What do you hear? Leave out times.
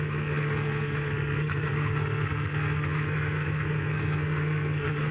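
Motorcycle engine running at a steady cruising speed, an even drone that barely changes in pitch, heard from a camera on the moving bike with wind and road rush.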